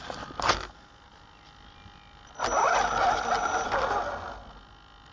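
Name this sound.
RC car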